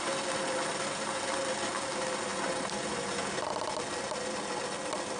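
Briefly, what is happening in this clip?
Steady hiss of a homemade double-wall alcohol stove burning under a metal kettle.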